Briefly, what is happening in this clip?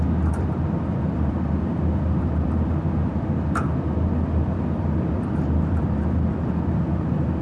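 Steady low hum and rumble of running machinery, with a few faint metallic ticks as a small drill bit is worked by hand inside a corroded copper fitting.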